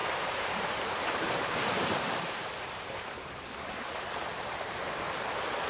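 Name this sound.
ocean waves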